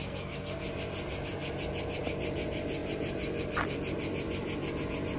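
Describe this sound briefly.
Continuous high, rapidly pulsing chirring of insects, with a steady low hum underneath.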